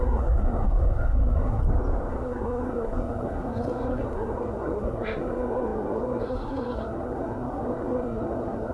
вулиця Шмідта, Костянтинівка, Донецька область, Украина - Звуки птиц и промышленное производство
Пение птиц в кустах на руинах промышленного предприятия
11 November, 08:10